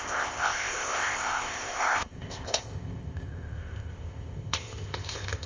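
A pan of liquid bubbling hard with pineapple wedges on metal skewers dipped in it, a steady hiss that cuts off suddenly about two seconds in. After that, a few light clinks of metal skewers against a steel bowl.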